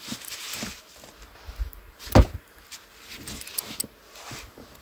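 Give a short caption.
Hands working in snow and dry twigs at a fire spot: scattered rustling, crunching and small clicks.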